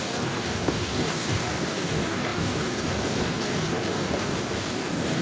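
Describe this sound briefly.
Steady rain pattering on surfaces, an even hiss throughout.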